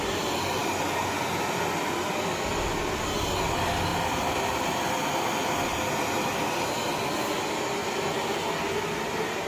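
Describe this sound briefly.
Handheld hair dryer blowing steadily as short hair is blow-dried: an even rush of air at a constant level.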